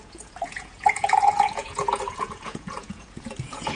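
Water poured from a plastic bottle into a cup, running for about two seconds starting about a second in.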